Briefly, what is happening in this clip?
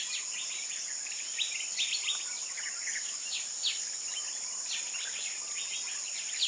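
Tropical forest ambience: a steady high-pitched insect drone with many short bird chirps scattered over it.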